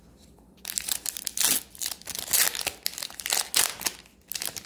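Shiny foil wrapper of an Upper Deck Series 1 hockey card pack crinkling as it is torn open and the cards are pulled out, a run of sharp crackles starting about a second in.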